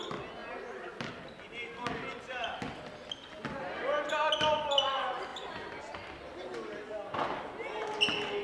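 A basketball bouncing on a hardwood gym floor during play, the strikes coming at irregular intervals. Players and spectators are calling out in the large gym.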